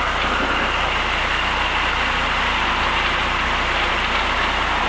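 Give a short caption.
Cessna 172's piston engine and propeller running steadily at low taxi power, heard from inside the cockpit as the plane rolls slowly over grass.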